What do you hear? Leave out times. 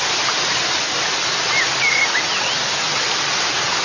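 Steady rush of running water, with a few short high bird chirps over it.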